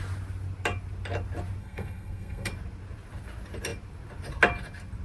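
A few faint, scattered metal clicks and ticks from a hex wrench working the tight shell-plate bolt loose on a Dillon RL550B reloading press, the loudest near the end, over a low steady hum.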